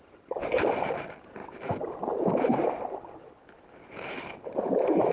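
Hooked sea trout splashing and thrashing at the water's surface, in three bursts about two seconds apart.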